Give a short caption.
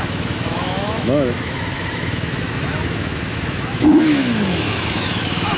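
Motorcycle engines idling in a steady low rumble, with street traffic around them.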